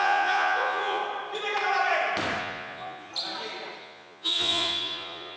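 Voices on a basketball court during a stoppage, with a couple of ball bounces. About four seconds in, an arena horn sounds suddenly and fades over about a second, the kind of signal used to call a substitution.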